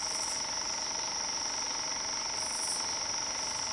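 Night insect chorus: a steady high cricket trill, with a few short, higher-pitched buzzes from other insects coming and going.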